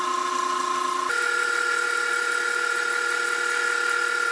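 Wood lathe running with a steady motor whine over a light hiss while sandpaper is held against the spinning mesquite vase. The whine jumps to a higher pitch about a second in and holds there.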